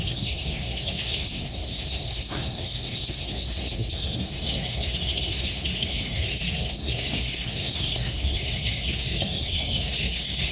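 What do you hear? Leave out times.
Swiftlet calls.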